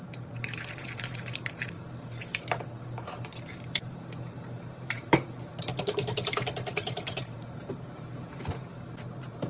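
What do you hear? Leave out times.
Kitchen prep sounds: scattered light clicks and taps of utensils and dishes on the counter, with two short rapid clattering runs, over a low steady hum.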